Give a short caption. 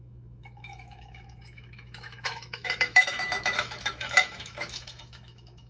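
Glass beakers and ice cubes clinking and knocking together as a beaker of chilled reaction mixture is set down into an ice-water bath. The clinks come in bursts.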